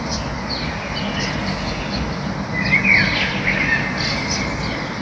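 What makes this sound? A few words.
bird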